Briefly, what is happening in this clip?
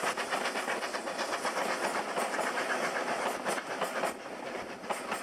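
GWR 5101 class 2-6-2T steam tank locomotive No 5199 approaching and passing with its train of coaches. The sound builds steadily, peaks with the wheels clattering over the rail joints, and fades as the train goes away.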